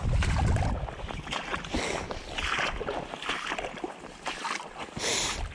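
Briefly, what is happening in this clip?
Footsteps squelching and sloshing through waterlogged, boggy grass, with rustling of stems and a few low thuds.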